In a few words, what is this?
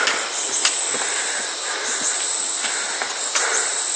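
insect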